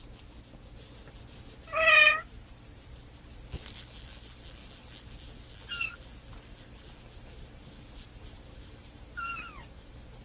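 Cats meowing: one loud meow about two seconds in, then two short, higher mews around the middle and near the end. There is also a brief scratchy rustle just after the first meow.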